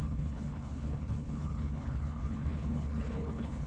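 A steady low rumble of background room noise, with no distinct event.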